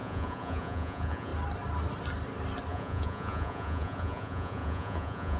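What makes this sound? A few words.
screen taps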